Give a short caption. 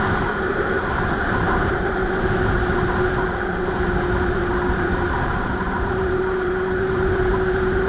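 Motorcycle cruising at highway speed: a steady rush of wind over the microphone with the engine's drone underneath.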